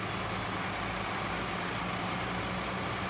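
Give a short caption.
Volvo Penta TAMD74 EDC marine diesel engines running loud and steady under way, heard from the open engine-room hatch.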